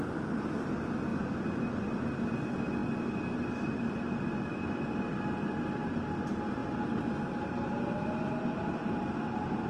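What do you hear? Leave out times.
Gwangju Metro Line 1 subway train running through a tunnel, heard from inside the carriage: a steady rumble of wheels and running gear with a few faint steady tones.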